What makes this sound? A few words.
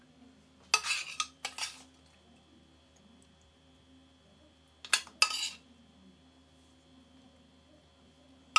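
spoon on dishes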